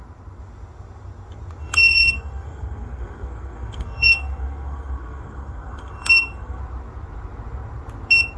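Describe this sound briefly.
Aneng 681 multimeter beeping as its function button is pressed to step through its modes.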